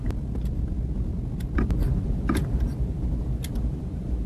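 About half a dozen faint, scattered computer clicks over quiet room tone, two of them a little louder around the middle.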